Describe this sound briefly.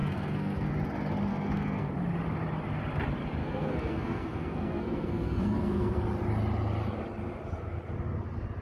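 Several racing school bus engines running on the track, their pitch rising and falling as the buses accelerate and slow through the turns, under the steady chatter of a grandstand crowd.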